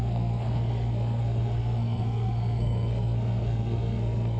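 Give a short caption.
Cessna 150's four-cylinder Continental O-200 engine and propeller through a landing.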